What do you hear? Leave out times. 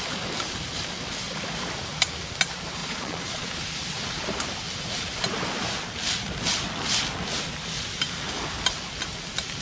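Steady rushing noise of wind and moving water.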